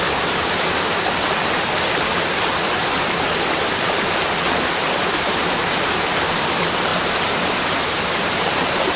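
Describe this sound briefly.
Steady, unbroken rushing noise, water-like in character, spread evenly from low to high with no changes or breaks.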